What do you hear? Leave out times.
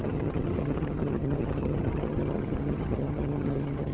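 Steady wind rush on the microphone mixed with a motorcycle's engine and tyre noise, cruising at about 60 km/h.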